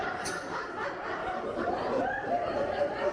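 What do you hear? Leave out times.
Theatre audience laughing, many voices chuckling at once.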